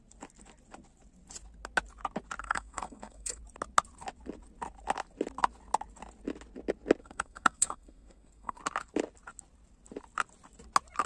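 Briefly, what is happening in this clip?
Close-miked biting and chewing of a hard, dry grey clay bar.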